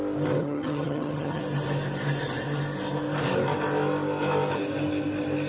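Bench grinder motor running steadily with a wood-turning chisel scraping the spinning laminated wooden wheel on its shaft, truing it round.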